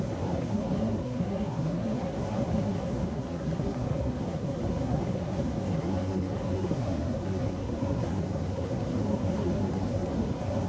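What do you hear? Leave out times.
Cessna 208 Caravan's single Pratt & Whitney PT6A turboprop heard inside the cockpit on final approach: a loud, steady drone of engine and propeller with a steady whining tone over it.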